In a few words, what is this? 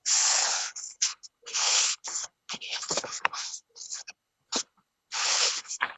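rubbing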